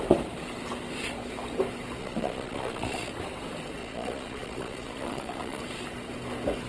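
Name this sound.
water splashing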